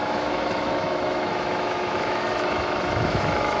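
A 7.5 kW three-phase induction motor belt-driving a custom permanent-magnet alternator at about 600 rpm, running steadily with an even hum and whine.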